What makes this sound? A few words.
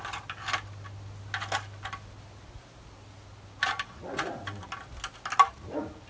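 rattling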